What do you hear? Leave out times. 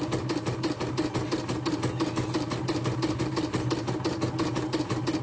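CNY portable computerized embroidery machine stitching a design: a fast, even run of needle strokes over a constant motor hum, running smoothly without stalling.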